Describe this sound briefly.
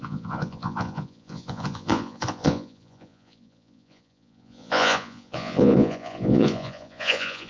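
Hard plastic parts of a full-face snorkel mask and its snorkel tube being handled and turned over by hand: irregular bursts of scraping, clicking and rustling.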